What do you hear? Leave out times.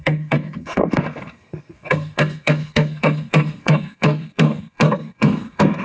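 Claw hammer driving nails into a plywood box.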